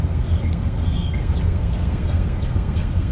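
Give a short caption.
Small birds chirping over a steady low background rumble.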